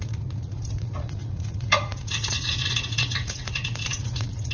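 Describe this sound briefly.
Spoonfuls of ghee going into a hot wok.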